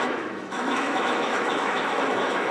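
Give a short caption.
Crowd applauding: a dense, even clatter of many hands clapping.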